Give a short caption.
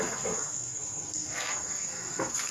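Insects trilling in one steady, high, unbroken tone, with scattered soft rustles and taps close by.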